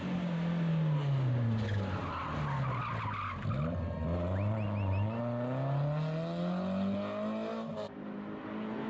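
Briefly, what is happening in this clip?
Rally car engines revving hard, pitch climbing and falling again and again through gear changes, one car after another, with tyres skidding on the tarmac.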